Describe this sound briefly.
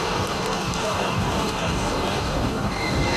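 Wind buffeting a phone microphone in wet, stormy weather: a loud, rough, unbroken rush.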